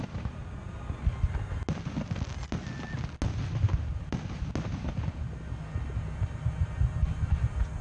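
Aerial firework shells bursting over a continuous low rumble of booms, with about five sharp cracks coming in quick, irregular succession between about two and five seconds in.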